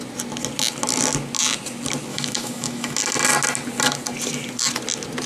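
Small metal rivet parts and a leather strap handled by fingers while a rivet is pushed through punched holes: light irregular clicks, scrapes and rustles, busiest about three and a half seconds in.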